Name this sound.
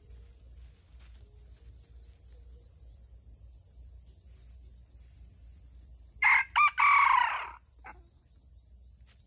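rooster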